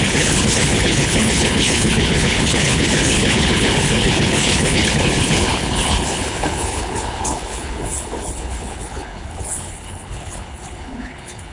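Indian Railways BOXN open freight wagons, covered with tarpaulins, rolling past on the track. The sound is loud and dense, then fades steadily from about five and a half seconds in as the last wagon passes and the train moves away, leaving scattered sharp clicks.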